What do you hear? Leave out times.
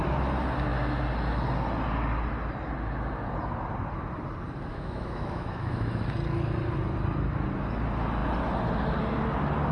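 Motor vehicle traffic: a steady low engine rumble with road noise that swells and fades a few times.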